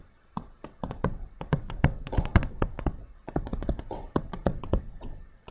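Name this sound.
stylus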